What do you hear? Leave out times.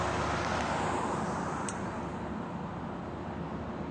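Road and tyre noise from a vehicle driving along a road, with a steady hum throughout.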